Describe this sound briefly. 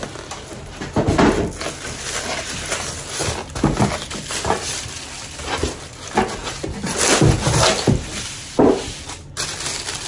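Unboxing handling: a white foam packing block squeaking and scraping as it is pulled apart, and a plastic bag crinkling as the piece is unwrapped.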